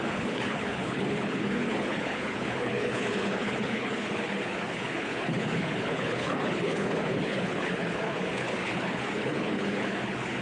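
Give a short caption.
Steady room hum, like a fan or ventilation running.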